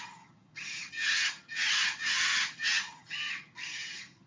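A small combat robot's arm servo and drive motors whining in about seven short bursts, the pitch rising and falling within a burst, as the arm is swung and the robot driven to test newly set servo endpoints.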